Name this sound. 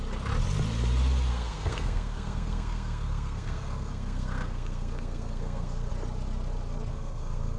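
car engine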